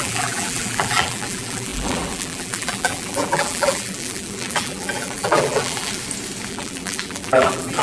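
Egg omelette frying gently in oil in a frying pan, a soft steady sizzle. A spatula and a fork scrape and tap against the pan now and then, most loudly near the end.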